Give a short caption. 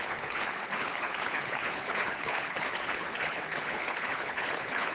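Audience applauding.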